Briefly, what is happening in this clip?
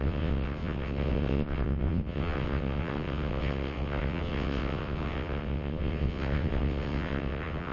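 Mountain bike rolling fast downhill over loose gravel: tyres crunching and rattling over stones, with wind rushing over the camera microphone.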